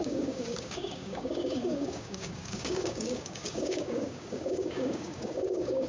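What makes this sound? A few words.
pigeon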